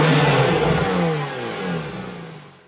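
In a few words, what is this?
car engine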